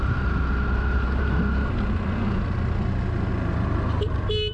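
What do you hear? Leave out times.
Road vehicle's engine and tyre noise while driving.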